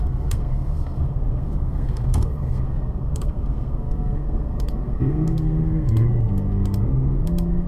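Computer keyboard and mouse clicks, a dozen or so scattered irregular taps, as lines are entered in a CAD drawing program. A steady low hum runs underneath, and a low voice hums briefly near the end.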